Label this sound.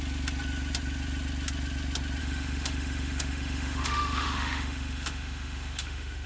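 utility vehicle engine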